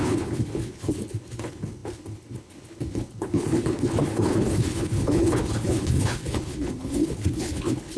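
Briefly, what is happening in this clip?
A flock of sheep shuffling and moving about in a straw-bedded pen, with scattered small knocks and faint low sounds from the animals, but no loud bleats.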